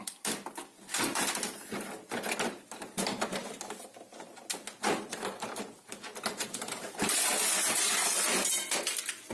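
Plastic drip panel under a refrigerator's freezer compartment being worked loose and pulled out: a run of clicks and knocks of plastic, then a loud scraping slide a little after seven seconds in.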